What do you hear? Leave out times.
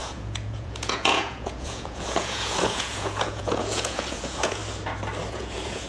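Cardboard shipping box being opened by hand: taped seams cut and flaps pulled back, with cardboard scraping, rustling and crinkling and scattered small clicks and knocks. A steady low hum runs underneath.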